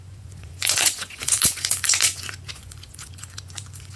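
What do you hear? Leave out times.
Glossy slime squeezed and folded by hand.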